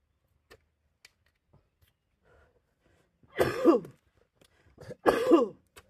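A man coughing, two loud harsh coughs in the second half, each falling in pitch, with faint clicks and taps before them.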